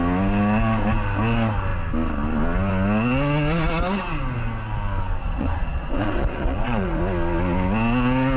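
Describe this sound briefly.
KTM 150 two-stroke dirt bike engine being ridden hard, revving up and falling back over and over.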